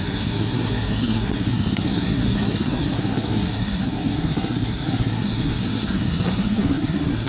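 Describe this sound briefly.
Large helicopter running on the ground, its turbine engines and turning rotor making a steady drone with a fast rhythmic rotor beat.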